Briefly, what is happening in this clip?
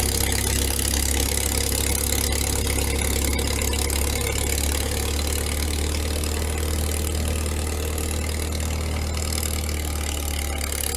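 International Harvester TD-6 crawler's four-cylinder diesel engine running steadily as it pulls a tire drag through deep snow.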